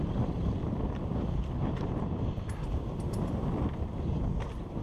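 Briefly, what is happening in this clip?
Wind buffeting the camera microphone as a mountain bike rides fast down a dirt woodland trail, making a loud, steady low rumble, with scattered sharp clicks and rattles over it.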